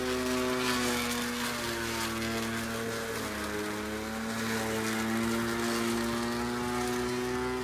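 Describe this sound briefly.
Corded electric lawn mower starting up.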